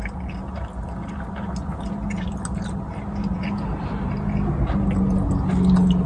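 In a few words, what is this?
chewing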